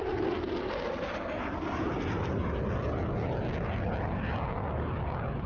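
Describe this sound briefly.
Military jet flying low through a valley, its engine noise loud and sustained, swelling and sweeping up and down in pitch several times as it passes and echoes off the hills.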